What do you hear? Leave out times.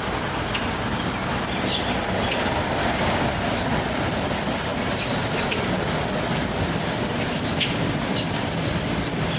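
Insects chirring in one unbroken high-pitched drone, over the faint, steady low rumble of a JetBlue Airbus A320 jet airliner flying high overhead. A few short high chirps break in here and there.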